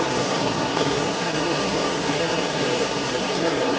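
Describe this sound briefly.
Surface grinder running with a steady hum. Streams of coolant from a multi-stream nozzle splash onto the spinning wheel over the workpiece, and the coolant pump runs.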